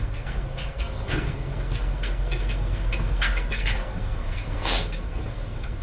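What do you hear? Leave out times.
Scattered light clicks and knocks from a bare bicycle rim being handled and moved about, over a steady low hum.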